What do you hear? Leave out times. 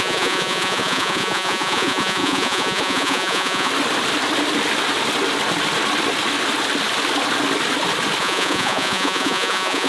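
Small waterfall pouring into a shallow rocky pool, a steady rushing splash of water.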